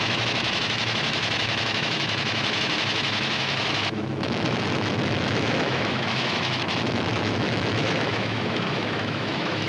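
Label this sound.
fighter aircraft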